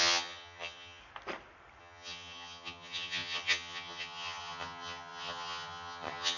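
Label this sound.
cordless ratchet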